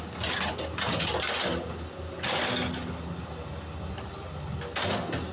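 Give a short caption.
Hitachi hydraulic excavator's diesel engine running steadily under load while it digs and loads a dump truck, with irregular clanks, scrapes and rushes of soil from the bucket biting into the bank and earth dropping into the steel truck bed.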